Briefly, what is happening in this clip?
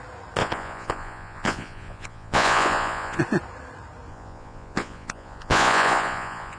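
Fireworks exploding.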